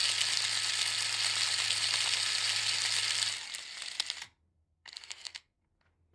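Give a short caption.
3D-printed plastic 20:1 speed reducer running.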